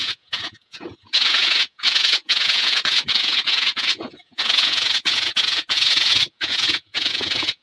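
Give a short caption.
Sandpaper on a hand sanding block rubbed along a new wooden shotgun butt. It makes a steady scratchy hiss in long passes that stop abruptly.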